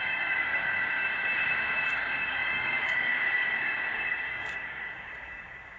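A steady static-like hiss with a few high held tones in it, fading away over the last two seconds or so.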